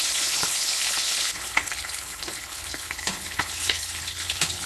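Indian mackerel (hasa-hasa) shallow-frying in canola oil in a wok. A steady hiss of sizzling turns, about one and a half seconds in, into a sparser crackle with many sharp pops and clicks as metal tongs turn the nearly done fish.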